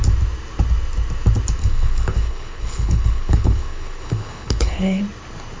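Typing on a computer keyboard: an irregular run of key clicks and light thuds.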